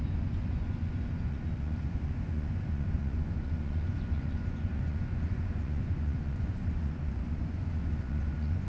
ERM fieldwork -Estonia mine soundscape
soundscape at the ESTONIA mine facility
Ida-Virumaa, Estonia, 2 July 2010